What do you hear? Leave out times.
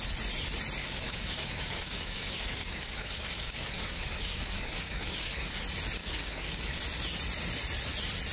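A steady, loud rushing hiss with no distinct events.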